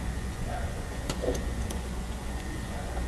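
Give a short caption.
Scattered light clicks and taps of fingers fitting throttle cables into a motorcycle throttle cam and housing, over a steady low hum.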